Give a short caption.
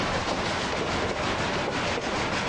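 Train running along the track: a steady, fast clatter of wheels and running gear.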